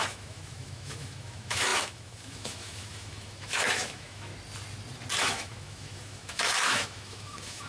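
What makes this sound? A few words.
hoe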